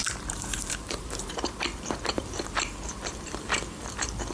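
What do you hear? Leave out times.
A person biting into a minced-meat lula kebab and chewing it, heard as a steady run of irregular wet mouth clicks and smacks.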